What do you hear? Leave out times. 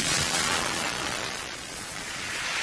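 Sea surf washing on a shore.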